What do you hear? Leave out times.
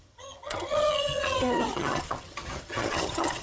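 A young rooster practising its crow.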